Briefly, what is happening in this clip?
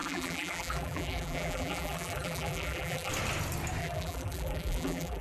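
Soft, uneven rustling and small clicks of hands working wet potting soil around seedlings in a plastic planter box, over a steady low hum.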